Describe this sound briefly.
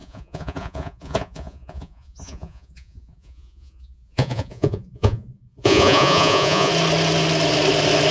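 NutriBullet personal blender: the cup clatters and clicks as it is handled and locked onto the base.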